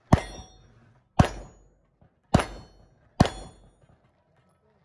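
Four handgun shots about a second apart, each followed by the clang of a steel target plate ringing as it is hit.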